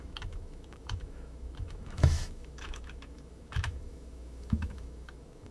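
Computer keyboard keys pressed a few times, faint scattered clicks, the loudest a little over one and a half seconds in.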